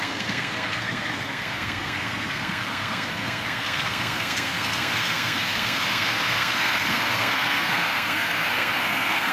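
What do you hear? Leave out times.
Miniature live-steam passenger train running on its track, its wheels clattering along the rails.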